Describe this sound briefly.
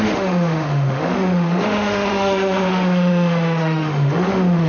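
A VW Rabbit race car's four-cylinder engine running hard at high revs, heard from inside the cabin. The engine note holds fairly steady.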